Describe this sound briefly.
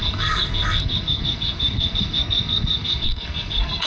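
Crows cawing in a quick series of harsh calls, over a steady high pulsing tone and a low rumble.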